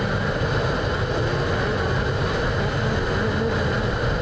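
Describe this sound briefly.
GasGas MC 125 two-stroke motocross engine under riding load.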